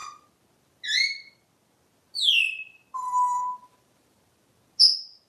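African grey parrot giving a string of about five short whistles and chirps, one a falling whistle and one a steadier, lower whistled tone.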